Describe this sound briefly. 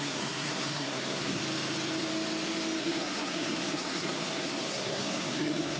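Wood-Mizer band sawmill running.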